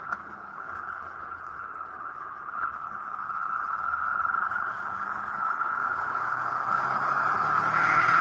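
Honda VFR800 VTEC's V4 engine running under way with steady wind and road noise; about six and a half seconds in, the engine note rises and gets louder as the bike accelerates.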